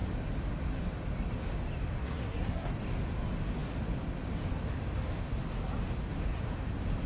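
Coal train's hopper cars rolling slowly across a steel girder railroad bridge: a steady, low rumble of wheels on rail.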